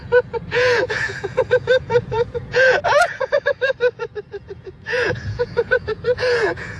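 A person laughing hard in quick runs of short, high-pitched 'ha' bursts, broken several times by loud gasping breaths. A steady low rumble of car road noise runs beneath.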